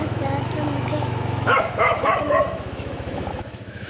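Dogs barking, a few short barks about two seconds in, over a steady low hum.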